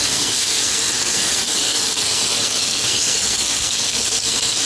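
Masala-coated fish steaks shallow-frying in hot oil in a pan: a steady high sizzling hiss that grows a little louder about half a second in, as a second steak is laid into the oil.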